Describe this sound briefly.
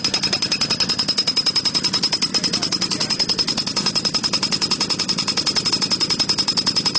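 Air-driven impact mole (moling machine) running underground, a rapid, even hammering that keeps up without a break as it bores through soil to pull in the new poly water pipe. A steady high whistle runs over the hammering.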